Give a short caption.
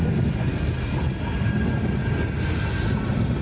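Manchester Metrolink M5000 tram pulling into the platform and braking to a stop.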